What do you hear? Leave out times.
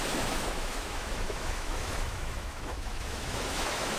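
Sea waves washing against the shore in slow surges, with wind buffeting the microphone as a steady low rumble.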